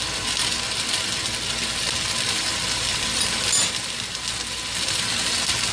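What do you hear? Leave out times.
Food sizzling in a pan on the stove.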